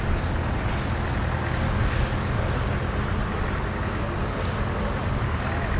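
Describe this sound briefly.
Tractor engine running steadily: a low drone with a broad rush of noise over it.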